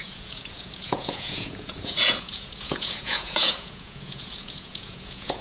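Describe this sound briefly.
Knife knocking on a cutting board and dishes clinking while boiled horse meat is cut into pieces: irregular sharp taps and clinks.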